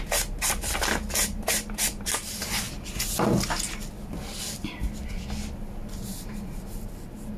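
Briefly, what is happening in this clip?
Foam ink blending tool rubbed in quick, repeated scratchy strokes along the edges of a sheet of paper, inking them.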